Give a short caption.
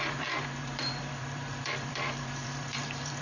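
Vegetables sizzling in a frying pan while a spoon stirs them, knocking and scraping against the pan in many short, sharp clicks. A steady low hum runs underneath.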